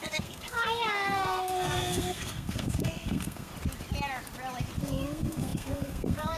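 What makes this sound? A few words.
horse hooves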